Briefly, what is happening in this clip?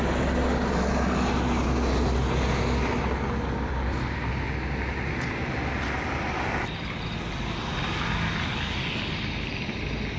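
Road traffic noise.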